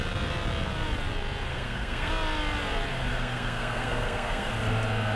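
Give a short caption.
BMW E46 M3's 3.2-litre S54 inline-six under full throttle, heard from inside the cabin.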